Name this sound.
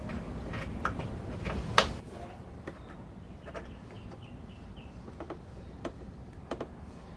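wiring connector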